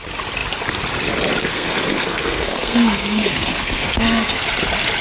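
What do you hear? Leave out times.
Small mountain creek trickling over rocks, a steady rushing hiss.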